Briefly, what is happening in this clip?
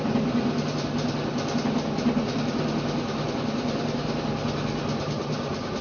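A steady low mechanical hum.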